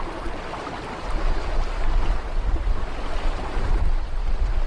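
Wind buffeting the microphone outdoors: a rough rushing noise with a heavy, gusting low rumble that grows stronger about a second in.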